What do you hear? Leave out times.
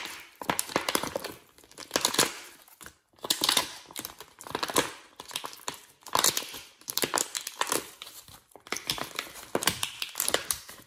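Thin plastic palette tray crackling and crinkling as fingers press into its paint-filled wells, mixed with the sticky squishing and popping of slime being pressed and kneaded.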